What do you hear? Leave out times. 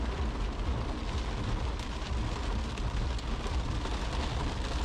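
Heavy rain drumming on the car's roof and windshield, heard from inside the cabin as a dense steady hiss over a low rumble.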